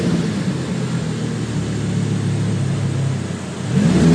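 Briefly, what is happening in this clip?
Audi R8's 5.2-litre V10 idling, heard at the exhaust, with about six quick throttle blips.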